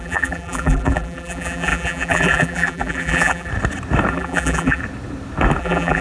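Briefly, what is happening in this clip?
Paper and clear plastic wrapping crinkling and rustling in the hands as a homemade paper squishy is taken out of its paper packet, with a few sharper crackles.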